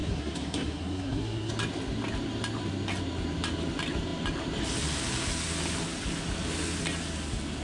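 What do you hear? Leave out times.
Metal spatula scraping and clanking against a wok as crab pieces and fried garlic are stir-fried, with the oil sizzling.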